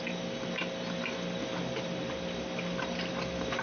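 A person chewing a mouthful of cheeseburger with the mouth closed: faint, irregular small clicks and smacks, one louder click a little under a second in. A steady faint hum runs underneath.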